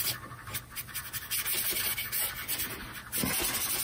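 Paintbrush scrubbing oil paint over a mounted linen canvas panel, a faint scratchy rubbing in repeated strokes, with a soft bump about three and a half seconds in.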